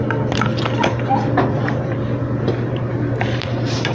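Scattered light metallic clicks and clinks of an adjustable wrench and the loosened locknut on a scooter's clutch pulley assembly being handled, with two sharper clicks, about a second in and near the end.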